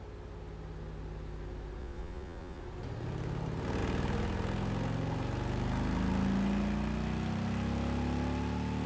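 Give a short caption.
Stock 2024 Harley-Davidson CVO Road Glide ST's 121-cubic-inch V-twin on a chassis dyno. It runs steadily.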